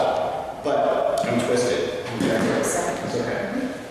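A man's voice talking, with no other clear sound above it.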